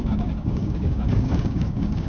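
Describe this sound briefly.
Steady low rumble of a moving bus, its engine and road noise heard from inside the cabin.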